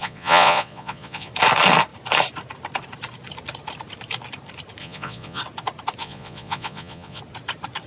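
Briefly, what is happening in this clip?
Close eating sounds over a bowl of malatang.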